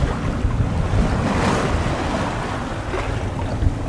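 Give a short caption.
Water rushing and splashing along a sailboat's hull under sail, with wind buffeting the microphone as a low rumble.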